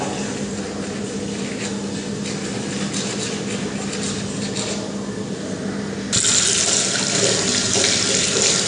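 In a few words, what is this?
water tap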